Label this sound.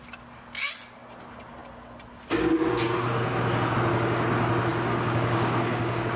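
motor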